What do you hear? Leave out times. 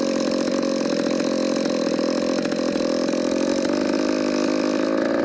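Two-stroke brush cutter engine with an aftermarket expansion chamber and power filter, idling and being blipped with a motorcycle twist-grip throttle. It gives a few quick revs.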